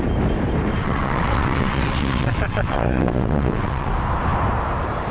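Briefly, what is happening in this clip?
Wind rushing and buffeting on the microphone, mixed with tyre and road noise, while riding fast at roughly 30 to 60 km/h.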